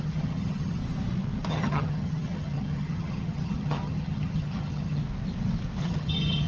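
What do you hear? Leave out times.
Outdoor street noise.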